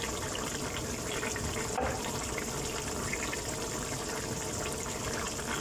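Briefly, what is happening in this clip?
Chicken afritada's tomato sauce bubbling at a steady boil in a frying pan, reducing down, with small scattered pops.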